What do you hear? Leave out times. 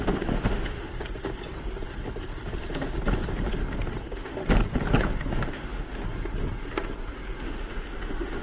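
Gravel bike's 650×47c WTB Byway tyres rolling over a rough unpaved trail: steady rolling noise, with frequent irregular knocks and rattles as the bike hits bumps.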